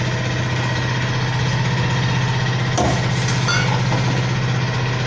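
A steady low mechanical hum, with a fine fast pulse in it, runs throughout. Two faint knocks come about two and a half seconds in and just after, as a steel spoon touches the steel pan while stirring the gravy.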